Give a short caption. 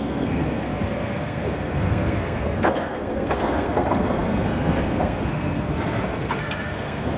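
Liebherr 974 demolition excavator tearing into a steel oil-tank wall: the diesel engine and hydraulics running under load, with steel plate grinding and squealing as it is torn.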